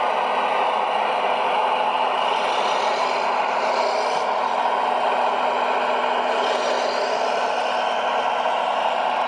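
Scale RC Liebherr 970 hydraulic excavator running under load, its hydraulic pump and motor giving a steady whir with a faint low hum.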